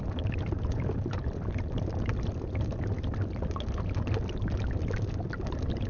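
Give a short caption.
Liquid bubbling steadily in a cauldron: a dense, unbroken run of small pops and gurgles over a low, even wash.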